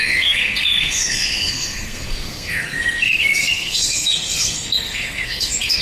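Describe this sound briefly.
Many small birds chirping at once: a dense, continuous chorus of short, high chirps and quick twitters.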